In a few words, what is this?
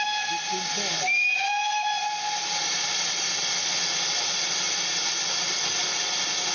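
steam locomotive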